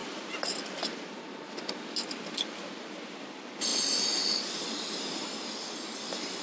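Aerosol touch-up paint can spraying: a steady hiss that starts suddenly a little under four seconds in and runs about three seconds, easing slightly toward the end. A few light clicks and taps come before it.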